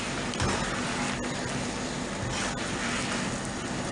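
Thick Manchurian sauce sizzling steadily in a hot pan while it is stirred with a spoon, with a light click of the spoon about half a second in.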